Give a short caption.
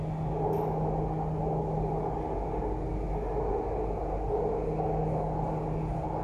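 Bangkok MRT metro train running between stations, heard from inside the carriage: a steady rumble with a constant hum.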